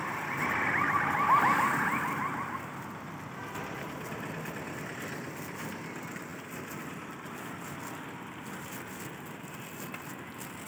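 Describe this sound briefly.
Street traffic noise.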